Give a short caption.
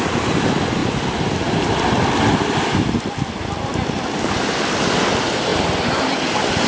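Sea waves breaking and washing up a sandy beach.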